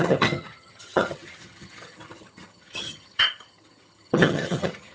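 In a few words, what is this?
bricks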